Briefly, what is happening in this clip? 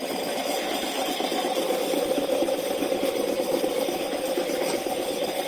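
Homemade corn sheller running steadily, its drive wheel turned by a recycled ceiling-fan motor: a continuous, even mechanical whirr.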